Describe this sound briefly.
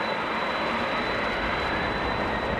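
Boeing 717's two rear-mounted Rolls-Royce BR715 turbofans running as the jet taxis: a steady rumble with a constant high-pitched whine.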